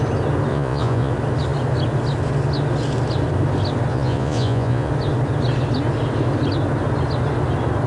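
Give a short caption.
Outdoor ambience.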